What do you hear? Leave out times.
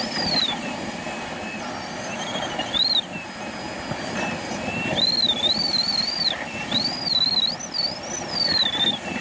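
Glider's audio variometer tone gliding up and down in pitch over and over, over a steady rush of air past the canopy. The rising pitch signals climb, as the glider circles through lift.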